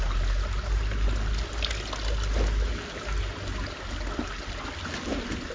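Stream water flowing steadily, with one sharp knock about two seconds in.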